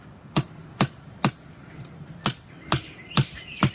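Hammer blows on a steel concrete anchor and its cut-down steel sleeve, driving the anchor into a rammed earth wall. Eight sharp strikes about two a second, with a short pause midway.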